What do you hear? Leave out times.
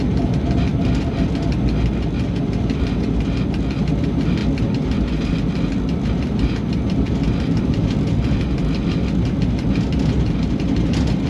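Steady drone of an ST44 'Gagarin' diesel locomotive's two-stroke V12 engine and running gear, heard in the cab, with a few brief clicks.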